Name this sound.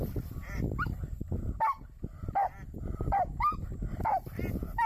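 dog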